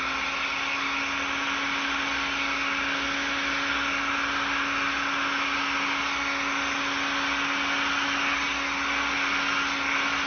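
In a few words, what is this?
hair dryer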